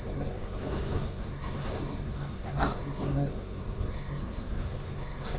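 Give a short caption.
Crickets chirping at night.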